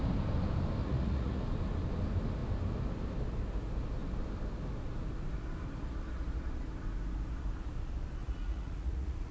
Düsseldorf, railway crossing
An intense knot point of railway traffic. trams and different types of trains passing by in different speeds.
soundmap nrw - social ambiences and topographic field recordings